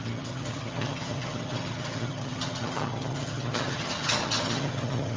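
LiftMaster garage door opener running with the door in travel: a steady motor hum under irregular clicks and rattles from the rail and door.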